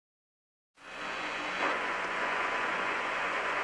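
About a second of silence, then steady hiss of radio static from the Apollo 11 lunar-surface transmission, fading in and holding.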